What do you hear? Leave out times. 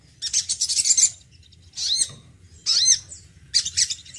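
Male olive-backed sunbird (sogon) singing.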